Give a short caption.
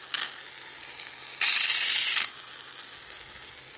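Aerosol can of shaving foam hissing as foam is sprayed out.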